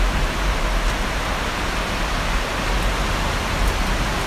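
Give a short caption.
Heavy rain falling steadily, a dense even hiss.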